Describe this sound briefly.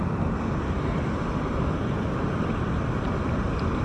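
Steady rush of water pouring out of a concrete dam spillway outlet into a pool, an even, unbroken noise with a strong low rumble.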